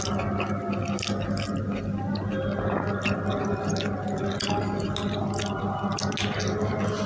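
Two people chewing and biting pizza close to the microphone, with scattered sharp clicks from the mouths. A steady low hum runs underneath.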